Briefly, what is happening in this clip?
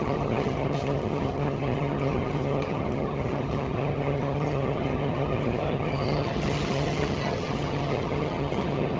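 Metro train running on the line, a steady rumble of wheels and running gear on the rails.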